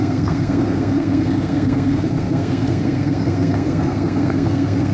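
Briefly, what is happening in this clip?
Palm-fruit fritters (tati garelu) deep-frying in hot oil in a blackened iron wok: a steady bubbling sizzle with fine crackles.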